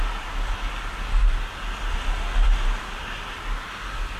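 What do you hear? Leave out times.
Wind buffeting the microphone of a moving camera in irregular low gusts, over the steady hiss of skateboard wheels rolling on an asphalt path.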